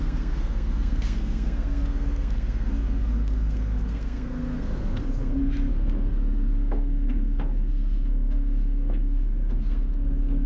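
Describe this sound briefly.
Harbour passenger ferry's engines running steadily: a loud low rumble with a constant hum, heard from the open upper deck.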